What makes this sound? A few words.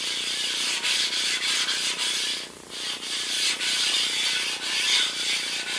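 sharpening stone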